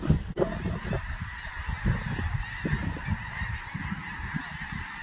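A large flock of snow geese calling: a dense, steady chorus of high honking chatter that starts abruptly about half a second in, over a low wind rumble on the microphone.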